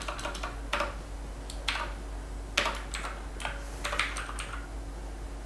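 Typing on a computer keyboard: irregular keystrokes, some in quick runs and some single, with short pauses between, over a faint steady low hum.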